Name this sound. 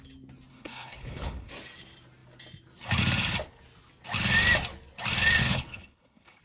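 sewing machine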